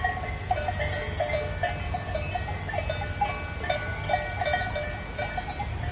Grub, Schweiz - Hohe Höhe - On the ridge, distant cow bells
[Hi-MD-recorder Sony MZ-NH900, Beyerdynamic MCE 82]